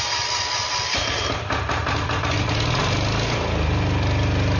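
Weima WM178FE single-cylinder diesel on a walk-behind tractor being started on its electric starter. The starter cranks, the engine fires unevenly from about a second in, then settles into a steady idle about three and a half seconds in. This is the engine's first start after being filled with diesel fuel.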